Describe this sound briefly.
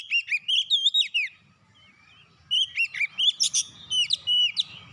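Oriental magpie-robin (kacer) singing.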